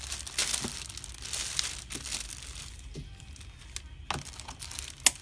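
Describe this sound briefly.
Clear plastic wrapping crinkling and rustling as hands pull it off a ride-on toy car's seat, with scattered sharp crackles.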